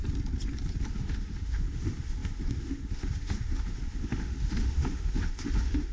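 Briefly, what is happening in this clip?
Mountain bike riding fast down a dirt singletrack: a steady loud rumble with frequent rattles and knocks from the bike over bumps and roots.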